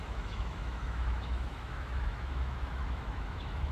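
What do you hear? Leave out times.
Crow cawing in short series.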